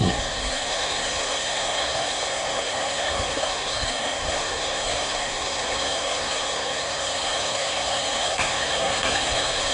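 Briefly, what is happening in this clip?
Small steam tank locomotives moving slowly while shunting.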